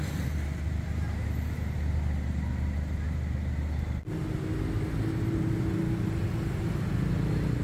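Street traffic: car and motorbike engines running in slow, heavy traffic. A low engine drone stops at a brief dropout about halfway, after which a somewhat higher engine hum takes over.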